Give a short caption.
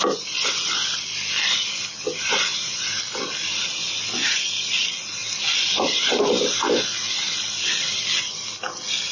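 Wooden spatula stirring and scraping thick lauki halwa around a steel pan, with about ten irregular scrapes and knocks over a steady sizzle of the ghee.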